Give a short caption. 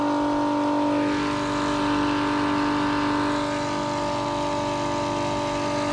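Milwaukee transfer pump running steadily with a motor whine, pumping condensate water out of an HVAC drain pan into a sewer trap.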